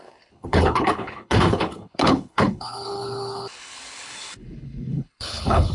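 A quick run of short, hard-cut workshop noises: several sharp knocks and scrapes, a brief steady motor whine in the middle, a hiss, then a longer stretch of loud grinding noise near the end.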